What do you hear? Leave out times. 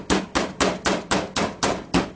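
Meat mallet pounding butterflied chicken breasts flat on a cutting board.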